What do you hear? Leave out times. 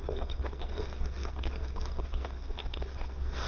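A person eating cake close to the microphone: irregular bites, crunches and chewing, over a steady low hum.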